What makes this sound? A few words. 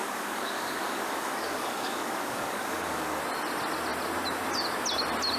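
bird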